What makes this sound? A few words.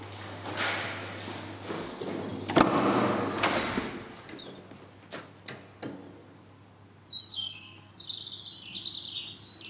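songbird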